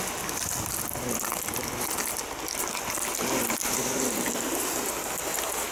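A cat chewing and tearing at a raw flounder close to the microphone: many short, irregular clicks of biting and gnawing over a steady hiss.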